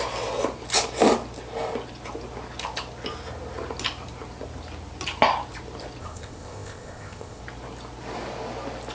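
Two people slurping soupy instant noodles from bowls in short, irregular bursts.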